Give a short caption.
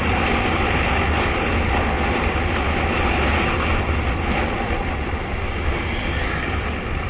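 Wind noise on the microphone of a camera riding on a moving bicycle: a steady low rumble and rush.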